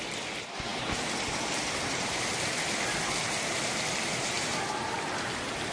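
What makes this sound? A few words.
rain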